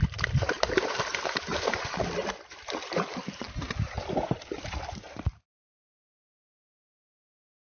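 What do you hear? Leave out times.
Shallow lake water sloshing and lapping among shoreline rocks around a trout in the shallows.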